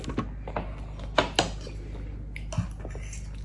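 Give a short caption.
Forks clinking and scraping on plates during a meal, mixed with quiet chewing.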